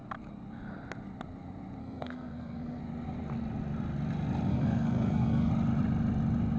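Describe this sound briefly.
1972 Kawasaki H2's 750 cc two-stroke triple engine, first heard faintly far off, rising in pitch through several gear changes.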